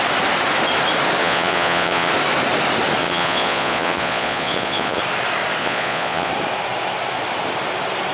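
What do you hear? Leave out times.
Lockheed C-130 Hercules' four Allison T56 turboprops running as the aircraft taxis: a steady high whine over a broad rush of propeller and engine noise.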